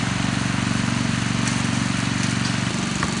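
An engine running steadily with a low, even drone, easing slightly in pitch and level about two and a half seconds in. A faint knock follows shortly after.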